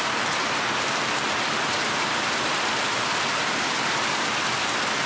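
Heavy rain pouring steadily, heard from under a plastic tarpaulin, with water running off the tarp's edges onto the wet paving.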